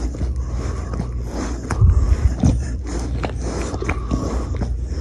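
Pitbull gnawing on a large bone: irregular crunching and scraping of teeth on bone, with a couple of louder crunches about two seconds in.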